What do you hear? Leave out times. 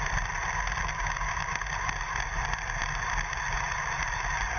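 Onboard sound of a radio-controlled car driving over grass: its motor and drivetrain running hard with a continuous rumble and rattle from the rough ground.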